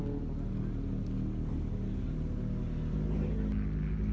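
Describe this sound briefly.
Ford Mustang exhaust running at low revs with a deep, steady note as the car rolls slowly past.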